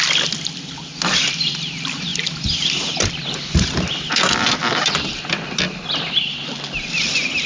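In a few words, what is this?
fish splashing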